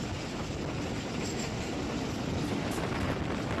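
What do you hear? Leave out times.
Passenger coach wheels running over the rails at speed, heard through an open coach window.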